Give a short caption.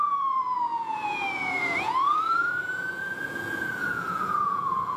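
Fire engine pulling out on a call.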